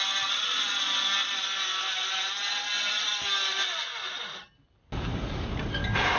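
Circular saw cutting into a boat's fiberglass deck, its motor whining steadily under load. The sound breaks off abruptly about four and a half seconds in, then a rougher cutting noise returns and grows louder near the end.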